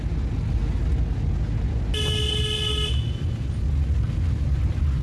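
A car horn sounds once for about a second, a warning toot as the car nears a bend. Under it runs the steady low rumble of the small car's engine and tyres, heard from inside the cabin.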